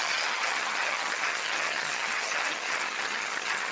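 Audience applauding steadily in a theatre hall.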